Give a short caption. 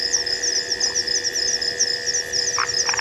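Night chorus of insects and frogs: a fast, continuous high-pitched trill over a steady lower drone.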